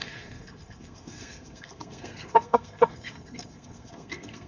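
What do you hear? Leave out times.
Chickens clucking in short notes that come in small runs, with quiet gaps between.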